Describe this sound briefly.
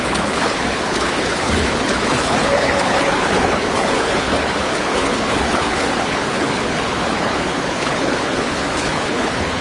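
Steady wash of splashing water in an indoor swimming pool as swimmers race front crawl along the lanes.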